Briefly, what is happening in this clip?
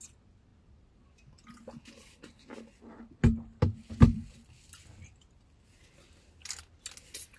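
Close-up eating sounds: chewing and mouth noises.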